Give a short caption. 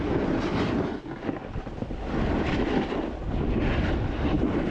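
Snowboard sliding and scraping over packed snow, with wind rushing over the microphone.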